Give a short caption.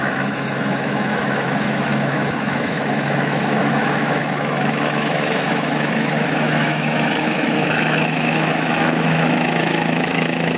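Light turbine helicopter running on the ground.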